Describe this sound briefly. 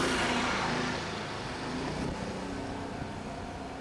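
A motor vehicle passes close by on the street.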